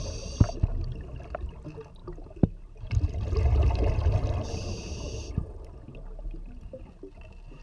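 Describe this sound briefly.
Scuba diver breathing through a regulator underwater.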